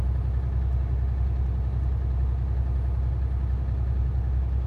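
Steady low rumble of a car driving at speed, engine and tyre noise heard from inside the cabin.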